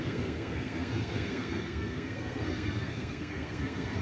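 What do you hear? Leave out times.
Container wagons of an intermodal freight train rolling steadily past at speed, a continuous rumble of wheels on the rails.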